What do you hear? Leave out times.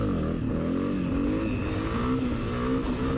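Honda CRF250F dirt bike's single-cylinder four-stroke engine revving under the rider's throttle during a wheelie attempt.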